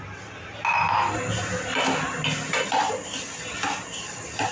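Wooden spatula stirring semolina as it roasts in a pan: irregular scraping and knocking against the pan, starting about a second in.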